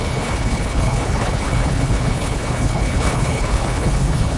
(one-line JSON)
{"title": "Shueilin Township, Yunlin - Early in the morning", "date": "2014-02-01 05:30:00", "description": "On the second floor, Early in the morning, Chicken sounds, Zoom H6 M/S", "latitude": "23.54", "longitude": "120.22", "altitude": "6", "timezone": "Asia/Taipei"}